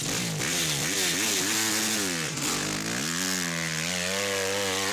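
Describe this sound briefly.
A hill-climb vehicle's engine running with a steady pulsing beat.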